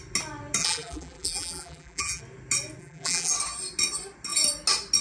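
A metal utensil clinking and scraping against cookware as pasta in tomato sauce is stirred and served, in a dozen or so irregular sharp clinks, roughly two a second.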